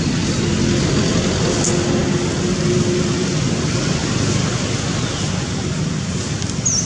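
Steady low background rumble of outdoor ambient noise with no clear single source. A brief high chirp sounds about six and a half seconds in.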